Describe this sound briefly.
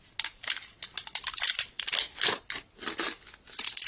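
Packaging crinkling and rustling in quick, irregular bursts as a small lipstick sample is handled and unwrapped.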